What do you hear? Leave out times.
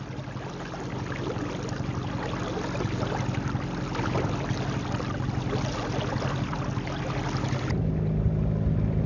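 Small open fishing boat under way.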